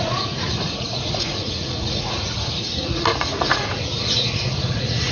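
A metal spoon clicking against a waffle maker's plate: one sharp click a little past halfway, then two fainter ones, over a steady low hum and faint chirping.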